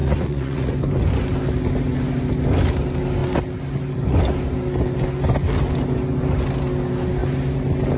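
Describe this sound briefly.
Motorboat engine running at a steady cruising speed, a constant hum, under a loud rush of water and spray off the hull as the boat runs through choppy sea, with some wind on the microphone.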